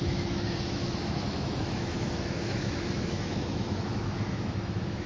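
Crawler hydraulic excavator's diesel engine running steadily, with one constant hum held over the low engine sound.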